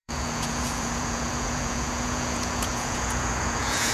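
Steady outdoor background noise, starting a moment in: a low rumble with a steady low hum and a thin, high-pitched steady whine over it.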